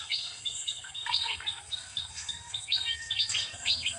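Small birds chirping: a scattered run of short, sharp, high chirps, coming more thickly in the second half.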